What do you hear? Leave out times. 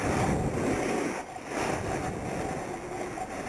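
Loud, steady rush of wind on the microphone mixed with the scrape of edges sliding fast over packed snow down a slope.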